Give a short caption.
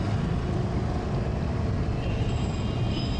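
Steady, loud street traffic noise heard from a moving cycle-rickshaw: motorbikes and other traffic passing.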